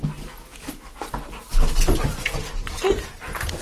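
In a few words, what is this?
dog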